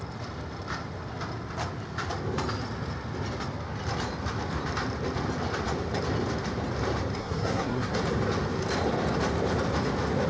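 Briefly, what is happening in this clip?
A rake of loaded open timber wagons rolling slowly on a shunting move, wheels clattering over the rail joints, getting steadily louder as the wagons draw closer.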